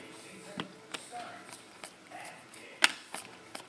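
Glossy trading cards being flipped and shuffled by hand, with a few short sharp clicks as the cards snap against one another, the loudest about three seconds in.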